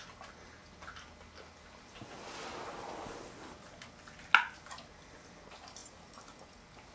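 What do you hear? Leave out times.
Dogs chewing carrot pieces: scattered small crunches and clicks.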